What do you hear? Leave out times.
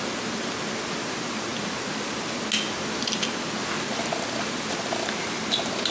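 Whittling knife taking small cuts in a wooden figure.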